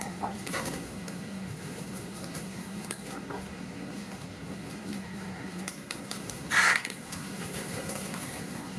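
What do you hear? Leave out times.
House crows cawing and hens clucking now and then as they feed on scattered grain.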